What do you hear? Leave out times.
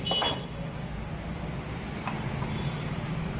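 Steady low rumble of road traffic.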